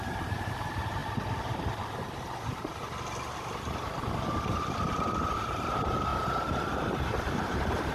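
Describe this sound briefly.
Yamaha FZ V2 motorcycle's single-cylinder engine running at riding speed, heard over wind buffeting the microphone.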